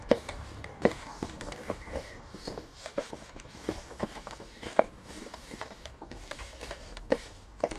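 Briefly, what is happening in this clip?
Hands kneading crumbly shortcrust dough in a plastic mixing bowl, with irregular soft knocks and taps as fingers bump the bowl.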